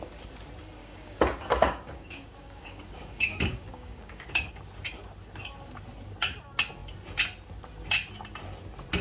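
Metal spoon stirring sautéed spinach in a stainless steel pot, clinking against the pot's sides again and again. A louder clatter of metal comes about one and a half seconds in.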